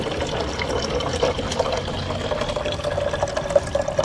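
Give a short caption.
Water pouring into a container, its tone rising slightly as it fills, with a crackle of small splashes.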